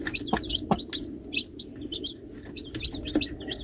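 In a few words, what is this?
chicks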